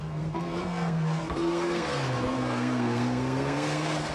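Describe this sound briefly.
Rally car engines revving hard through a hairpin, the pitch climbing and dropping over and over as the throttle is worked and gears change.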